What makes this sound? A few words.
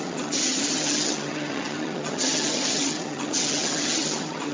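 spray gun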